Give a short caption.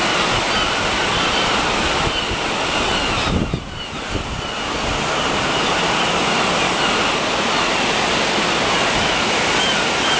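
Steady wash of sea surf on a rocky shoreline, with wind rumbling on the microphone.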